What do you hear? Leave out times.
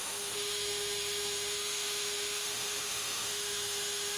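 Corded electric grinder with a wire brush wheel buffing tyre rubber.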